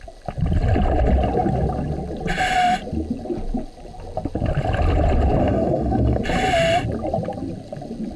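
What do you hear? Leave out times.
A diver breathing through a scuba regulator underwater.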